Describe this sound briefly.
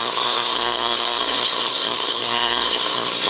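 AC TIG welding arc buzzing steadily from a 250 A AC/DC TIG welder set to about 160 A with a 110 Hz AC frequency and 40% balance.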